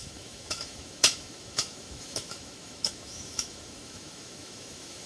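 Hoe striking into stony soil, about eight short sharp knocks at a steady pace of roughly two a second, stopping a little past halfway.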